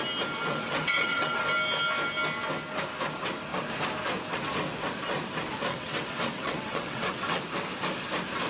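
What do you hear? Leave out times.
Steam locomotive running under steam, heard from its cab: steady chuffing exhaust and hiss with a fast even beat.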